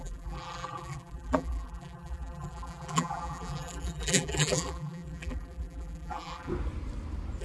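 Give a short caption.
Screwdrivers clicking, tapping and scraping against plastic parts in a car's engine bay: a scatter of small knocks and metallic clinks over a steady low hum.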